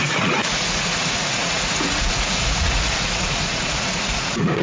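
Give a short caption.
Onion, tomato, chilli and cashew masala sizzling in hot ghee in a large cooking pot: a steady frying hiss.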